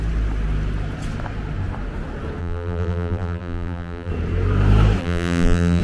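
Road traffic on a busy city street: a steady low rumble of engines, with a motor vehicle passing close by and growing loudest about four and a half seconds in.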